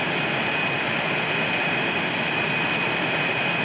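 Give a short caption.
Military jet fighter engine running steadily on the ground: a high whine over a rushing noise.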